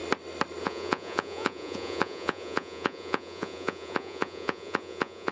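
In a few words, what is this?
cleaver chopping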